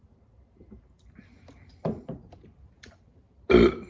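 A man burps once, short and loud, near the end, just after a mouthful of hazy IPA; a softer, shorter sound comes about two seconds in.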